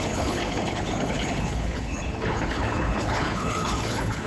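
Large tracked excavator's diesel engine running as the machine travels on its steel tracks. A reversing alarm begins beeping about two and a half seconds in, roughly once a second.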